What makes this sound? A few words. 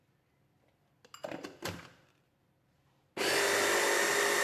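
food chopper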